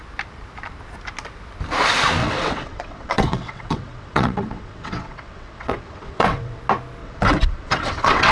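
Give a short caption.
Hard plastic toy track tiles and a plastic tray clicking and clattering against each other, with cardboard scraping, as they are handled and lifted out of a cardboard box.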